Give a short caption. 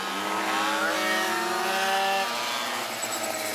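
Engines of small mini GP racing motorcycles revving hard, the pitch climbing and dropping again and again as the bikes accelerate and brake around the course.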